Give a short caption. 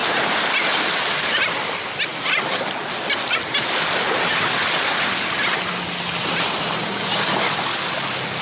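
Small surf washing and breaking on a sandy beach: a continuous wash of water with short crackling splashes.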